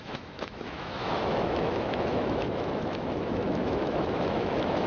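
Wind rushing over a camera microphone during a tandem skydive as the parachute opens. A few sharp clicks come in the first second, then a loud, steady rush of wind starts about a second in.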